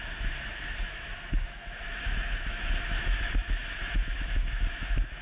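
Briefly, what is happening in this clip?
Wind buffeting the skier's own camera microphone, over the steady hiss and scrape of skis on firm snow.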